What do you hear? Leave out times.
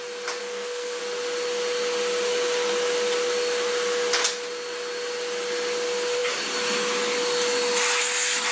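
Shop vacuum running steadily with a high whine over a rushing hiss, with scattered rattles as it sucks drill shavings out of the generator housing.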